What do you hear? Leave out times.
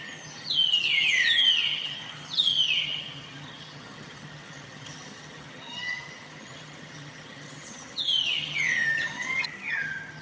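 Birds calling: short notes that fall steeply in pitch, often two to four in quick succession.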